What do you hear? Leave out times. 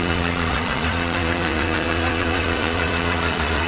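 Non-woven facial tissue V-folding machine running.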